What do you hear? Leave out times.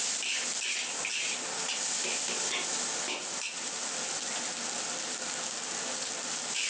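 Fried rice sizzling steadily in a hot wok, with a metal spatula scraping and clinking against the wok in several spells of stirring.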